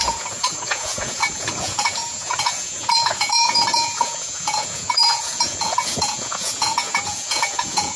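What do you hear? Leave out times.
A metal bell on a bull's neck clanking irregularly as the cattle feed at a trough.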